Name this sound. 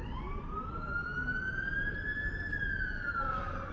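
siren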